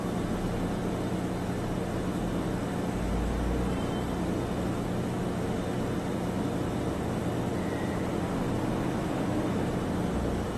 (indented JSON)
{
  "title": "Norma Triangle, West Hollywood, Kalifornien, USA - Home Sound",
  "date": "2013-12-30 15:20:00",
  "description": "829, North San Vicente Boulevard, Backyard of the Apartement Compound, early afternoon. Distant City sounds, birds and A/C sound. Zoom Recorder H2n",
  "latitude": "34.09",
  "longitude": "-118.38",
  "altitude": "79",
  "timezone": "America/Los_Angeles"
}